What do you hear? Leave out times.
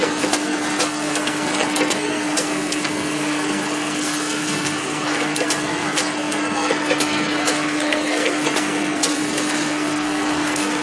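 Automatic cable tie tying machine with its vibratory bowl feeder running.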